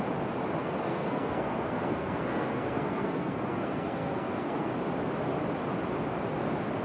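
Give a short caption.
River water rushing over rocks through rapids and small cascades: a steady, unbroken whitewater rush.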